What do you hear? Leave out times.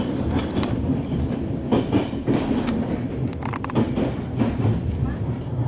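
A train running along the rails: a steady low rumble with irregular clicks and clacks of the wheels over the track.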